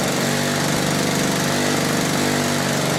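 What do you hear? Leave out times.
ZDZ 80 two-stroke gasoline engine of a large-scale RC P-40 model running up at a steady speed through scale exhaust stacks.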